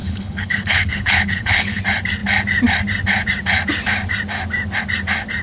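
A pug panting rapidly and evenly, about four to five breaths a second, starting about half a second in.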